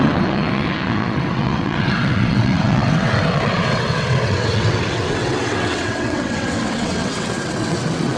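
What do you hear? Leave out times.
Boeing 767-300 twin-engine jet airliner on final approach with gear down, passing low overhead: a steady jet roar with a high whine.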